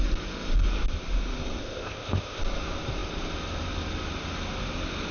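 Fire pump engine running steadily, mixed with the hiss of water spraying from a fire hose, with heavy low thumps in the first second and a half.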